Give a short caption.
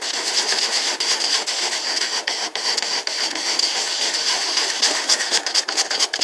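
Wooden stir stick scraping and rubbing around the inside of a small paper cup, stirring thick washable paint mixed with Floetrol.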